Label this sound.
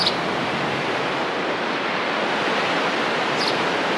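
surf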